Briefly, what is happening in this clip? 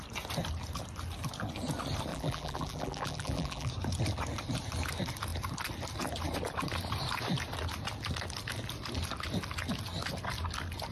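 Staffordshire bull terriers licking and lapping minced raw meat from rubber lick mats: a steady run of wet tongue-and-mouth clicks.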